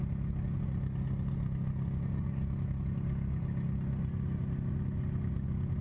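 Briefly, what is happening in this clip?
Demolition derby car's engine running steadily at an even pitch.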